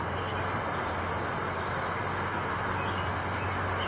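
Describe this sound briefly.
Steady hum of honeybees around an open hive box, under a constant hiss.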